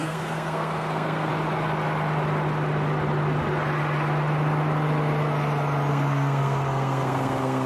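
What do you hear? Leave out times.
Toyota MkIV Supra's single-turbo 2JZ-GTE straight-six cruising at highway speed through its 4-inch exhaust, heard inside the cabin as a steady low drone over road noise.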